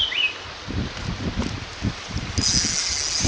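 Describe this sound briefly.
A hooked fish being played from a kayak.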